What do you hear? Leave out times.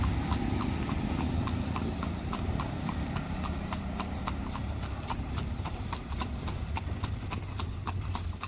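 Horse's shod hooves clip-clopping on an asphalt road in a steady, even rhythm while it pulls a carriage.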